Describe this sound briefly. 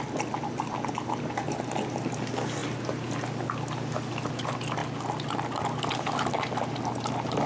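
Dog licking leftover food out of a glass measuring cup: quick wet licking with many small clicks against the glass.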